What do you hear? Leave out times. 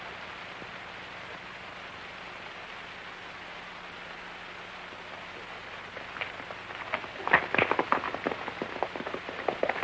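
Horses' hooves clattering.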